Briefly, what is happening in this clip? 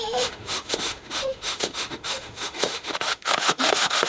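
Raw potatoes being grated by hand on metal graters, with fast, continuous rasping strokes.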